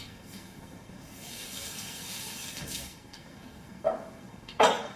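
Kitchen tap running into the sink for about two seconds, then two sharp clattering knocks of things handled in the sink, under a second apart, the second louder.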